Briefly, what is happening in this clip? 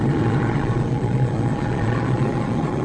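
Small helicopter's engine and rotor running steadily on the pad.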